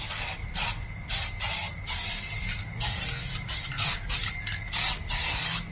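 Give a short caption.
Aerosol spray-paint can hissing in many short bursts with brief gaps between them.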